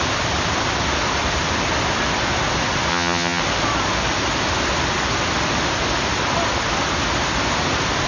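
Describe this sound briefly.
A tall waterfall pouring into its plunge pool: a steady, even rush of falling water.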